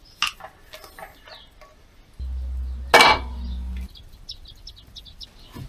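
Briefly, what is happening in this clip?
Metal clinks and clanks from tools and electric hub motor parts being handled on a workbench.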